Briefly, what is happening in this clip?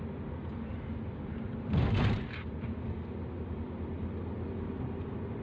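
Steady engine and road-noise drone of a moving car, heard from inside the cabin.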